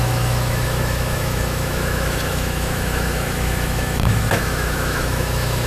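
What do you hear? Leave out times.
Steady low electrical hum.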